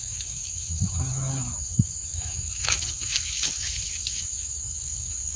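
Steady, high-pitched chorus of insects.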